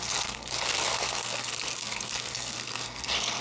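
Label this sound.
slime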